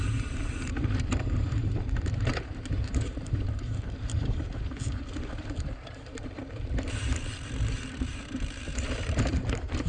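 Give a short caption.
Wind rumbling on a microphone riding along on a cyclocross bike at race speed, with frequent rattles and knocks from the bike over rough ground. A brighter hiss swells and fades a few times.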